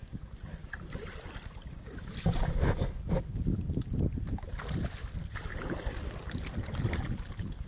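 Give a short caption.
Kayak paddle strokes splashing and dripping in calm water alongside the hull.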